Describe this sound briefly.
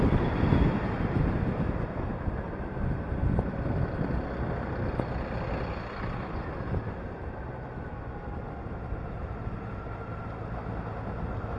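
Honda Gold Wing touring motorcycle riding at road speed, with engine, tyre and wind noise on the bike-mounted microphone and a faint whine rising and falling with the throttle.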